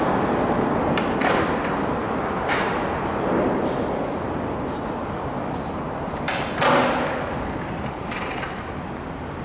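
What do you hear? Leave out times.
Steady outdoor city noise of road traffic with wind on the microphone, broken by a few short knocks and clacks.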